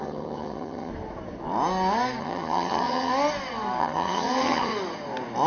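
Radio-controlled racing truck motors revving up and down in repeated rising and falling whines as the trucks corner and accelerate. The sound is loudest near the end as one truck passes close.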